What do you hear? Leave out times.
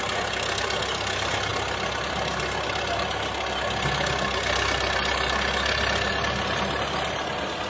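Caterpillar D7 steel-tracked crawler's diesel engine running steadily as it crawls along towing a sheepsfoot roller, with the clatter of its steel tracks.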